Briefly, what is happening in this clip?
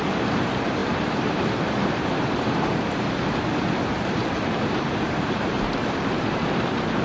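Steady rain falling, an even hiss that holds at the same level throughout, with no distinct drops or thunder standing out.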